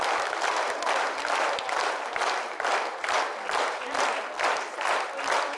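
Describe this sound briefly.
A theatre audience applauding.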